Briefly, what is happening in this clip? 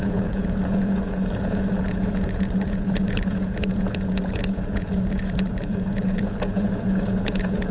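Gravel bicycle ridden at speed: a steady loud rumble of tyres and wind with a constant hum, broken by frequent short clicks and rattles.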